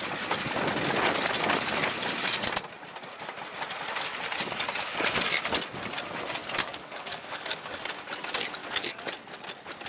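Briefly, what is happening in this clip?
Old stationary engines running: a steady mechanical clatter with many sharp ticks and knocks.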